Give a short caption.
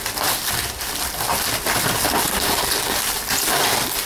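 Plastic stretch wrap crinkling and crackling in an irregular run as it is pulled off the roll and wound around a bundle.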